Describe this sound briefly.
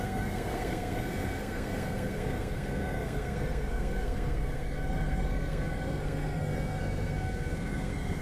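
Cockpit noise of a Sikorsky S-92 helicopter during takeoff and climb: the steady whine of its twin turboshaft engines, heard as several high tones, over the low rumble of the rotor and transmission.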